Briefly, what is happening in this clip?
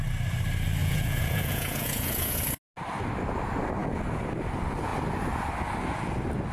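A diesel locomotive approaching.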